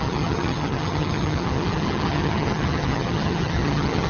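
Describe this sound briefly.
Heavy ocean surf breaking and churning over shoreline rocks, a continuous rushing wash of whitewater. Wind rumbles on the microphone underneath.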